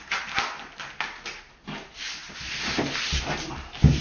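Hand pressing and rubbing a peel-and-stick edge strip down onto a primed floor along the wall: a run of short scuffing strokes, then a longer sweeping rub of the hand over the floor, with a dull thump near the end.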